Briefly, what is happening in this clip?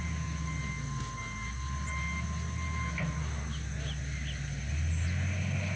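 Distant heavy machine's engine running steadily.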